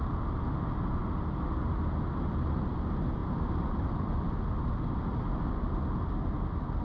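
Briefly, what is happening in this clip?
Steady in-cabin sound of a 1988 Mercedes-Benz 560SL under way: a low drone from its V8 engine, mixed with road and tyre noise, holding an even level throughout.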